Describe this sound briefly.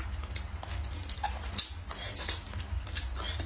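Close-up mouth sounds of a person chewing and biting meat off a braised pork rib: irregular smacking clicks over a low steady hum.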